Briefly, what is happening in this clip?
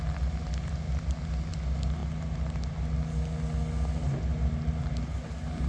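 2021 Doosan DX225LC-7 crawler excavator's diesel engine and hydraulics running steadily as the machine works.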